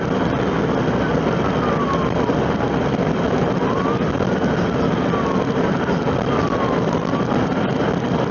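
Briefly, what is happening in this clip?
Police car siren wailing, its pitch sliding up and down over and over.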